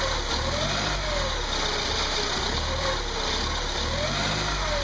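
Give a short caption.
Forklift engine idling steadily.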